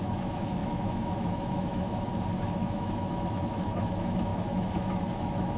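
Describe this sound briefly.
Steady kitchen hum with a constant whine from a running motor, over an even hiss from the pan of dried fish (tuyo) cooking on the electric stove.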